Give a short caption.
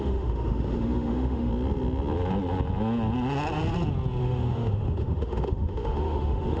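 2015 Husqvarna TE125 two-stroke dirt bike engine running hard, its pitch rising and falling continuously as the throttle is opened and closed.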